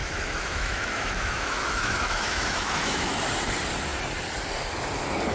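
Ocean surf washing up on a sandy beach, with wind buffeting the microphone. The noise swells to its loudest around the middle, then eases.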